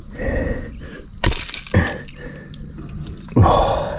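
Sharp knocks: a hard crack about one and a half seconds in, a second weaker knock half a second later, then a louder scuffling thump near the end.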